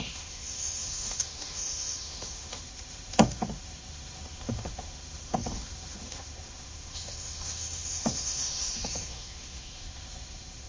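Kayak paddling: splashes and drips of water from the paddle over a steady low rumble, with a few sharp knocks, the loudest about three and a half seconds in.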